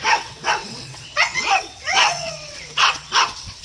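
Husky-type dog giving a quick run of short, pitched barks and yips, about two a second, some of them bending in pitch.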